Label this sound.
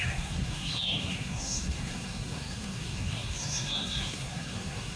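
animal call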